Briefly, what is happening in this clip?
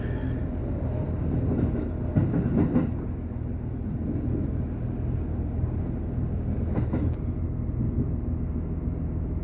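JR East GV-E400 diesel-electric railcar heard from its cab.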